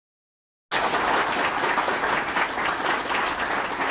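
Audience applauding, cutting in suddenly about a second in.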